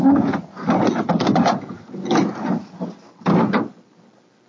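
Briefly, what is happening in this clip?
Irregular rustling and knocking as gear is handled in a pickup's bed under the raised camper-shell hatch.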